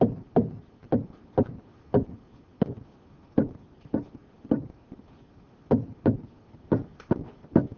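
A stylus knocking against the screen as words are handwritten, one sharp tap with each pen stroke, about two a second, with a short break just after the middle.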